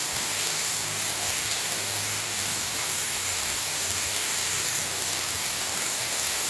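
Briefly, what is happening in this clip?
Steady heavy rain pouring onto pavement, lawns and parked cars: a dense, even hiss with no letup.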